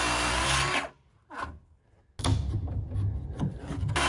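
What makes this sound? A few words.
circular saw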